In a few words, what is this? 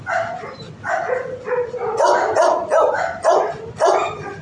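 dog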